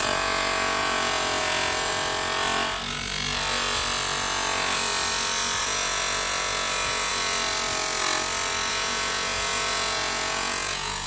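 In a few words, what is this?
bench grinder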